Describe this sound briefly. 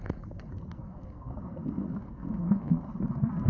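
Muffled underwater water movement around a submerged camera: a low, uneven rumbling and sloshing, broken by many irregular clicks and knocks.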